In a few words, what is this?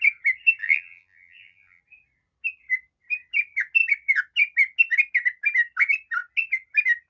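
bulbul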